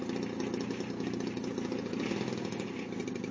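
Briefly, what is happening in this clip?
Petrol engine of a 30% scale Extra 260 RC aerobatic plane running steadily at low throttle while it taxis, the propeller turning.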